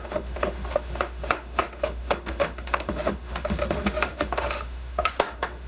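A screwdriver backing screws out of a plastic boombox case, with irregular clicks, scraping and rubbing of metal on plastic as the case is handled.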